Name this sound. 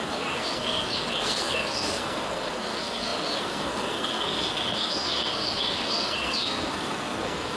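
bird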